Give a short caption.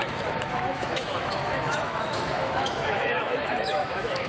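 Busy volleyball tournament hall: a babble of many voices over volleyballs bouncing and being struck on hard sport courts.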